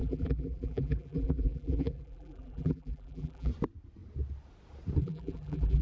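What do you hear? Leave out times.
Handling noise on a camera's built-in microphone.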